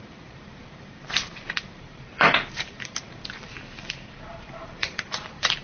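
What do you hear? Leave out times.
Plastic piping bag crinkling and crackling as it is squeezed to pipe slime mixture out of its tip. Scattered short clicks and crackles.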